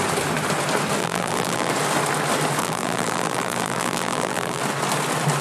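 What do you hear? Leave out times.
Steady rain hitting a boat's cabin window: an even hiss with many scattered sharp drop ticks.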